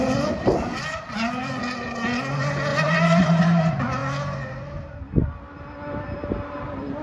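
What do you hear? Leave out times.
Off-road rally car engine revving hard, its pitch climbing and dropping through gear changes.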